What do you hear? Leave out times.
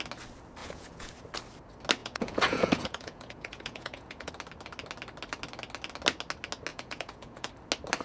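Tap shoes clattering on pavement in fast, dense runs of taps, thinning a little at times.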